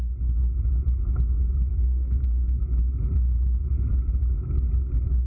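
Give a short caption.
Heavy wind rumble on a GoPro Hero3's microphone, with tyre noise and small rattling knocks, as a mountain bike rides fast over a dirt track.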